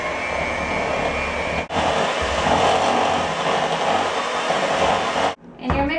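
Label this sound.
hand mixer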